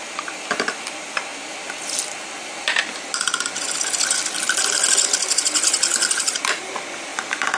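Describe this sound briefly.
Whisk beating an egg in a plastic mixing bowl.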